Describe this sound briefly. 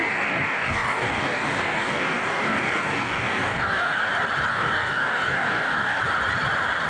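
Heavy rain pouring onto a flooded road, a loud steady hiss, with vehicles driving through the standing floodwater.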